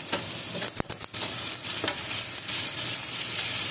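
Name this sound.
frying food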